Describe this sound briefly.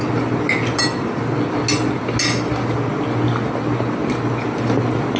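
Spoon and fork clinking against plates while eating: a handful of sharp, scattered clinks.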